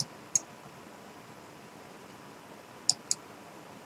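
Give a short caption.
Six pairs of light, sharp clicks.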